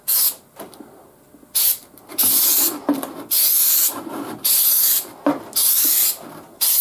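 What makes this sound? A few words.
die grinder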